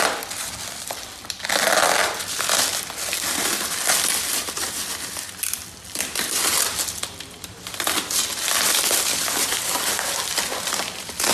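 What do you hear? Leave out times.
Bubble wrap and plastic packaging crinkling and crackling in irregular bursts with short pauses, as a package is cut open with a box cutter and unwrapped by hand.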